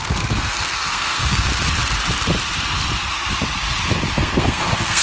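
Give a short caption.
Pink and blue firework fountains burning, a steady rushing spray of sparks with scattered crackles, over an irregular low rumble.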